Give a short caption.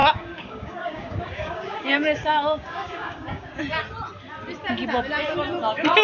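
People's voices talking and chattering.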